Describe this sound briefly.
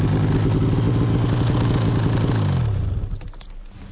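Two-stroke snowmobile engine running loud and steady under throttle through deep snow.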